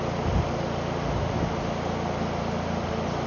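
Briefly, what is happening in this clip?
Electric fan running steadily, a constant whooshing hum.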